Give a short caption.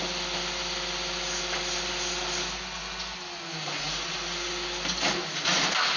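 Ford Trucks garbage truck with a Hidro-mak rear-loader body running steadily.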